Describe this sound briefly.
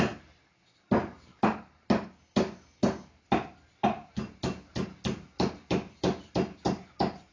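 Meat mallet pounding slices of meat on a wooden cutting board.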